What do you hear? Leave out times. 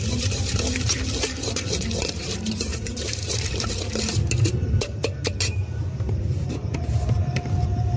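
A steel spoon stirs and scrapes a wet spice mixture in a stainless steel pot, making rapid metal-on-metal clinks.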